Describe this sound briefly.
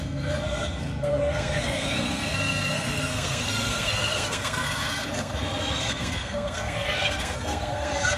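Radio-controlled 1:20-scale flatbed truck driving on a tile floor: its electric drive motor and gears whine, rising in pitch each time it speeds up, over a low running rumble. A steady beep-like tone comes in and out several times.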